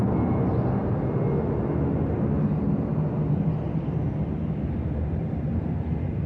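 Jet airliner flying overhead: a steady low engine rumble that slowly fades as the plane moves away.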